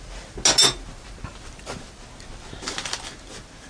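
A sharp metallic clink and clatter about half a second in, then fainter clinks near three seconds: small metal tools or parts knocking together as they are handled.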